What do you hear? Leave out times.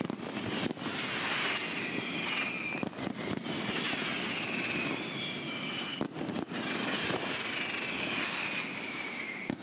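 Aerial fireworks display going off continuously: dense bursts and crackling.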